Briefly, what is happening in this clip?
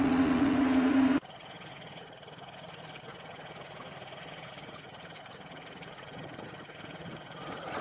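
Diesel engines of heavy machinery running in successive clips.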